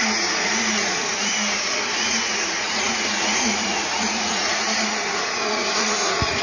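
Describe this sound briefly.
Right-angle electric polisher with a small, stiff airway buffing wheel running against aluminum lettering during the first cut-and-color pass. Its whine wavers up and down in a steady pulse as the wheel is worked along the letters.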